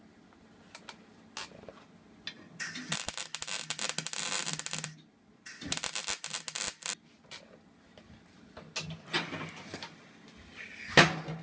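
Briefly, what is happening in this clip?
Electric arc welding tacking a bundle of chainsaw chain onto a steel rod.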